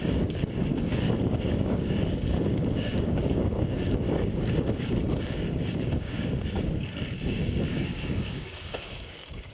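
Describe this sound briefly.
Mountain bike ridden fast over a rough forest dirt track.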